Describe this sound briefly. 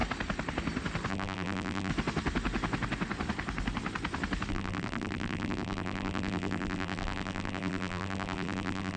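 Helicopter rotor chopping.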